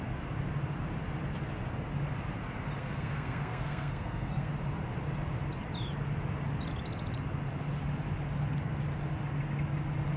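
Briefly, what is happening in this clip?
Jet engines of an Airbus A320-family airliner idling as it taxis, a steady distant rumble with a low hum.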